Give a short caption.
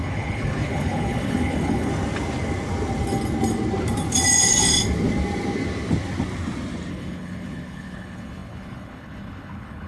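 Canberra light rail tram (CAF Urbos 3) running past with a steady electric whine.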